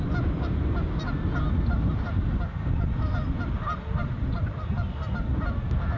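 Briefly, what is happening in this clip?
A flock of geese honking, many short calls overlapping, over a steady low rumble.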